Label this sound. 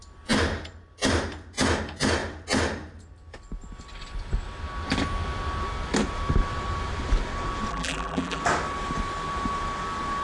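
pistol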